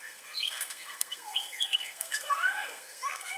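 Red-whiskered bulbuls singing: a run of short, warbling whistled phrases that rise and fall in pitch, with a few sharp clicks in between.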